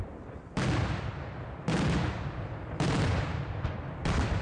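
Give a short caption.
Aerial firework shells bursting in a daylight display.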